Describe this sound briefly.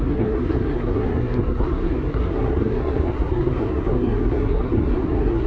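Steady rush of wind on the microphone from riding a racing bicycle at speed.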